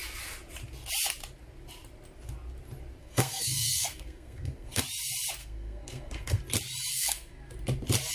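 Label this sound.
cordless screwdriver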